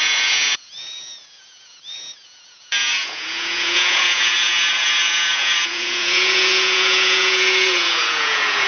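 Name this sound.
angle grinder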